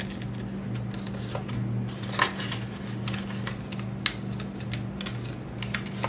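Paper bills being handled and counted, giving scattered crisp rustles and light clicks, over a faint steady low hum.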